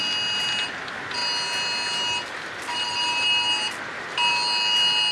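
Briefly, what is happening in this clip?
Emergency alert tone sounding a tornado warning: a shrill, several-pitched beep in a repeating cadence, one long tone, two short tones.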